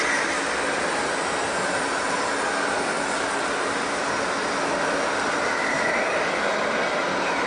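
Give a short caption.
Small-motor whine from an RC model tipping trailer's tipping drive as the loaded bed tilts up to dump wood chips.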